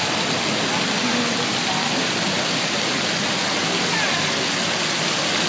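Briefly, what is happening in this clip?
Indoor rain fountain: a shower of water drops falling from a ring in the ceiling into a pool, making a steady, even hiss of splashing. Faint voices of people chatter underneath.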